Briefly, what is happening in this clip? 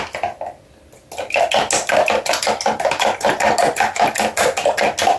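A spoon beating cake batter in a plastic mixing bowl.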